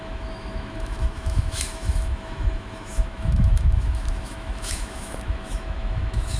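Kitchen knife slicing a red onion into rings on a stone countertop: quiet cutting through the onion, with two sharp clicks of the blade meeting the stone about two and five seconds in.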